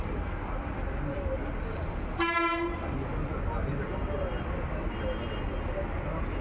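A vehicle horn toots once, briefly, about two seconds in, over a steady background of crowd chatter and street noise.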